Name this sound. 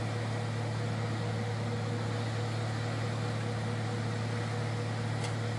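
engine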